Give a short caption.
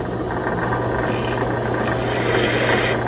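Vevor mini lathe running steadily with a constant motor hum.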